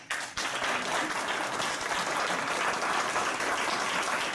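Audience applauding: a few separate claps at the start, then steady dense clapping within the first second.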